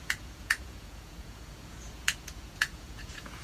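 A few sharp, separate clicks and taps from handling a camcorder, the loudest right at the start, over near silence.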